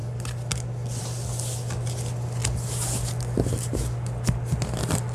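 Tarot cards being shuffled and handled by hand: a run of soft swishes and quick card flicks, with a few light knocks in the second half, over a steady low hum.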